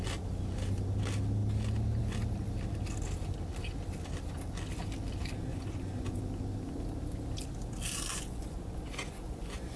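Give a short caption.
A person biting into and chewing a piece of battered fried chicken, the fried coating crunching now and then in short crackles.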